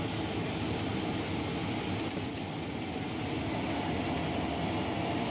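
Steady engine and propeller noise heard inside the cabin of a Susi Air turboprop as it rolls along the runway after landing, with a faint steady high whine.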